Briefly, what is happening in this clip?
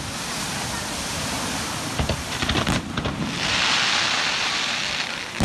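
Fireworks display.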